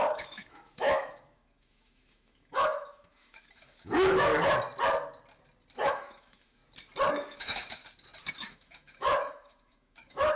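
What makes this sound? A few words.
dog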